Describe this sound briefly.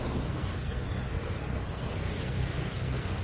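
Boat engines running with water wash as a motor cruiser passes close alongside, with wind on the microphone.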